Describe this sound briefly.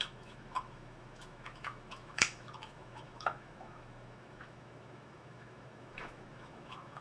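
Gum being chewed: scattered wet clicks and smacks.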